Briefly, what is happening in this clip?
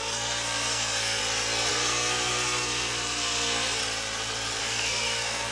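Brush cutter engine running at working speed, driving a rotary weeder attachment through dry soil.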